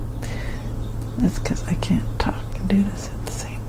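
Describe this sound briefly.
Soft whispered murmurs over faint clicks and light scratching strokes of a nail polish brush on a paper template, with a steady low hum underneath.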